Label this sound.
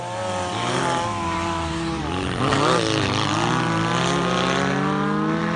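car engine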